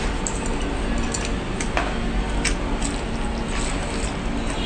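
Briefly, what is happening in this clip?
Close-up eating sounds of wet fermented rice (pakhala) eaten by hand: moist chewing and squishing, with scattered small clicks, over a steady low hum.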